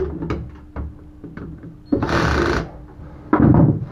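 Cordless drill-driver running in one steady burst of just under a second, starting about two seconds in, as it tightens a water-pump housing bolt on an outboard lower unit with its torque setting turned down. Light clicks of handling come before it, and a short loud rattle near the end.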